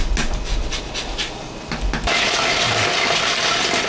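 A fine metal grater scraping lemon zest over a pan of roast potatoes. There are a few light metal clicks near the start, then rasping for about a second and a half.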